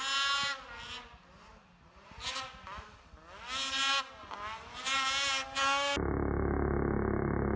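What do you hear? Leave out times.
Mountain snowmobile's two-stroke engine revving in repeated bursts, its pitch climbing and dropping with the throttle.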